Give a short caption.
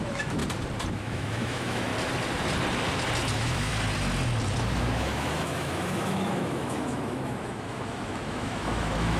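Road traffic crossing the tracks: a heavy truck's engine pulls away and passes close.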